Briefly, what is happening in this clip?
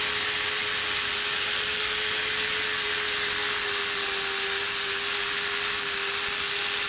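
Corded angle grinder with a brush attachment running at speed, scouring bark off pine logs, a steady motor whine over the scraping.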